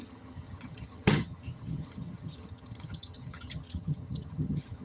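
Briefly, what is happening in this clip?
Plastic Tobot transforming robot toy being worked by hand: irregular clicks, snaps and rattles of its plastic parts as they are folded and locked into place.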